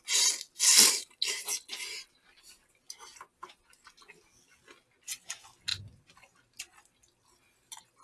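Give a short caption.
Noodles slurped from bowls of spicy jjamppong soup.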